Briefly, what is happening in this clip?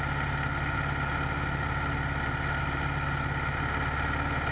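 Piper PA-12 Super Cruiser's engine and propeller droning steadily in flight, heard from inside the cockpit.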